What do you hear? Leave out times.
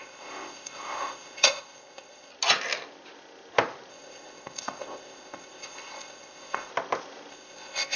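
Spatula scraping thick strawberry pie filling out of a metal can and into a glass baking dish, knocking against the can and the dish.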